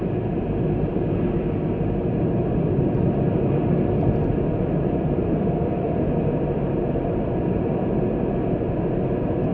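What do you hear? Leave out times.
A vehicle on the road.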